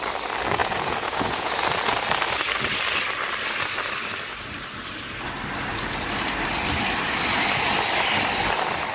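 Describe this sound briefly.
Road and wind noise of a moving car.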